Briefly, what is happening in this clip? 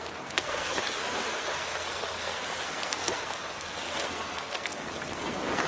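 Heavy surf breaking and washing over a rocky shore, a continuous rush of foaming water.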